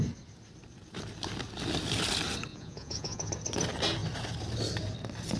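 Soft, uneven rustling and scratching on newspaper, as a baby Indian ringneck parakeet chick shuffles about, starting about a second in.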